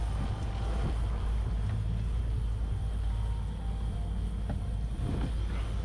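Sport-fishing boat's engines running steadily at high-speed trolling pace, with wind buffeting the microphone. A couple of sharp clicks near the end.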